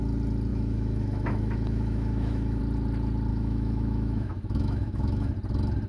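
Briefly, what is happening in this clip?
Propane-fuelled Toyota forklift engine running steadily.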